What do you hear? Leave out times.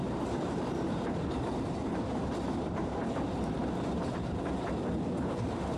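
Talyllyn Railway narrow-gauge steam train running along the line, heard from a carriage: a steady loud rumble of the carriages on the rails with faint, scattered clicks of the wheels over the track.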